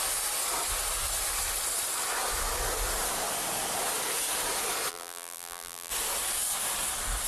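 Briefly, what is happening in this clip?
High-pressure water jet from a pressure-washer lance hitting a truck's wheel and underbody: a steady hissing spray.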